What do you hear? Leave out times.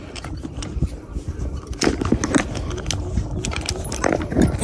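Sharp clicks and snaps of fishing tackle being handled: a wire leader and hook worked by gloved hands.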